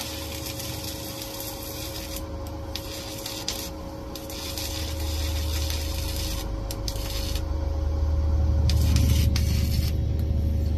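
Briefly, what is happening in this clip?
Stick welding with a 7018 rod on a cheap 110-volt welder: the arc crackles and sputters irregularly, in uneven bursts with short breaks, over a steady hum.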